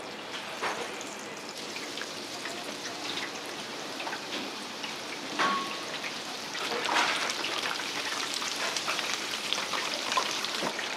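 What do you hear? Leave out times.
Tempura deep-frying in hot oil.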